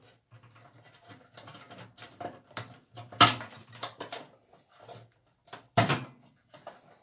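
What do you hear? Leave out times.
Wiring and push-on connectors being tugged loose inside a scrapped microwave oven: irregular rattling and clicking against the sheet-metal chassis, with several sharp knocks spread through.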